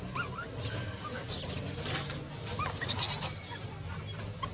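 Baby long-tailed macaque crying at its mother in shrill, high-pitched squeals. There are three loud bursts, about a second in, at a second and a half and at about three seconds, with softer short chirps between them. This is the angry crying of a baby being weaned.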